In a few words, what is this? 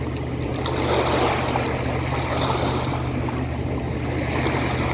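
wind and waves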